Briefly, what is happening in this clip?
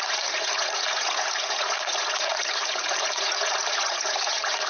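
Water from a wooden barrel garden fountain's spout pouring in a steady stream into the pool in the barrel below, a continuous even splashing.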